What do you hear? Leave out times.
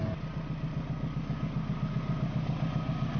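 Indonesian diesel locomotives sounding their horns, the horn signal Indonesian railways call semboyan 35, in several short blasts. Underneath runs the steady rumble of the diesel engines and the train rolling on the rails.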